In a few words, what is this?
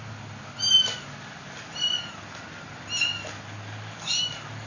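cat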